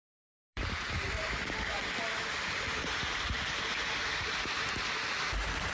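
Dead silence for under a second, then steady rushing and splashing water from a resort lazy river, with water pouring down inside a rock grotto. A few low knocks come from the phone being handled.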